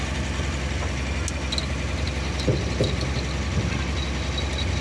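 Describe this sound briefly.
An engine idling with a steady low hum. A few short metal clicks as wheel nuts are handled and threaded onto a truck's wheel-hub studs.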